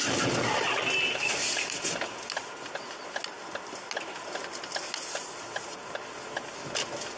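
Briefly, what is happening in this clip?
Car running off the road onto the rough verge, heard from inside the cabin.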